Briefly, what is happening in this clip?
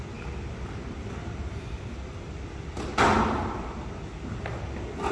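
A squash rally.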